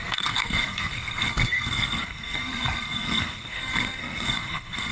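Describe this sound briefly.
Wind and rushing water around a boat moving through a choppy sea, with a few sharp knocks.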